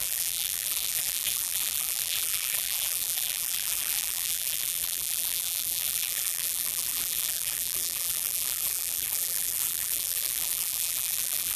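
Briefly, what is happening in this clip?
Garden hose spray nozzle jetting a steady stream of water onto an aquarium filter pad, splashing through it as the algae and dirt are rinsed out.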